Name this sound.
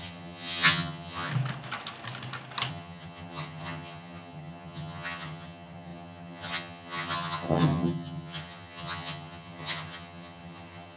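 computer keyboard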